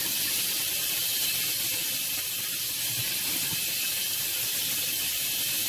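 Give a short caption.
Tap water running onto chickpeas in a fine-mesh strainer as they are rinsed: a steady hiss that starts and cuts off abruptly.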